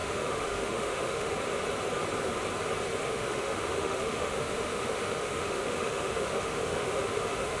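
Curry sizzling in a pan over a gas burner, a steady hiss with no stirring, as the gravy is left to cook.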